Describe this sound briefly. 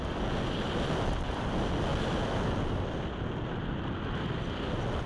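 Loud wind rush from air streaming past the onboard camera of a radio-controlled glider in flight. The noise stays steady, dipping briefly a couple of times.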